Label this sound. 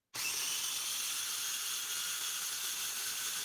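food chopper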